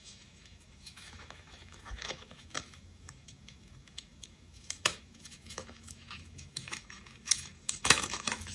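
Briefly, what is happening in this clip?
Paper being handled and torn, quietly.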